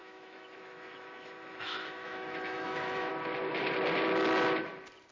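Diesel locomotive horn sounding one long, steady blast that grows louder as the train approaches, then cuts off suddenly near the end.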